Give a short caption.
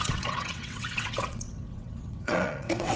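Liquid being poured from a jug into metal cans and a stainless steel mixing bowl, splashing and trickling, with a few sharp knocks along the way.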